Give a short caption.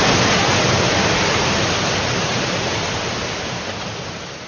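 Small waterfall pouring into a rocky plunge pool.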